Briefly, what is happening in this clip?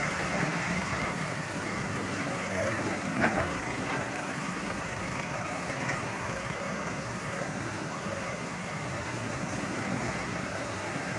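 Diesel engines of a hydraulic excavator and a Hino dump truck running steadily while the excavator loads hard soil into the truck's bed.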